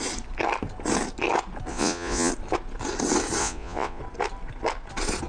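Close-up eating sounds: a person slurping thin noodles from spicy broth, with several sharp hissing slurps, then chewing with wet, clicky mouth sounds.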